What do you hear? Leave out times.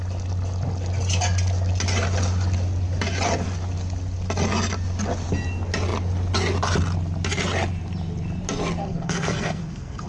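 Metal spatula stirring simmering chicken curry in a clay pot.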